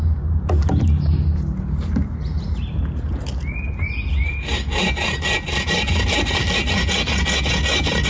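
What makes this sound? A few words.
bow saw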